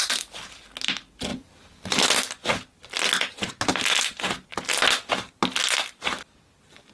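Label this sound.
slime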